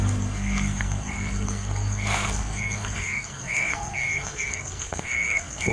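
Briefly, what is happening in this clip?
Crickets chirping at night.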